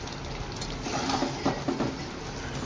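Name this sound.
stirring pan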